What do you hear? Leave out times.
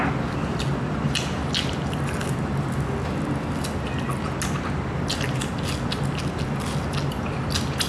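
A person chewing and biting into crispy lechon kawali (deep-fried pork belly) with rice, with scattered sharp crunches at irregular intervals over a steady low hum.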